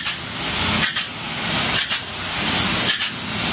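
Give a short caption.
Polyurea spray gun hissing as it sprays the lining on in short passes.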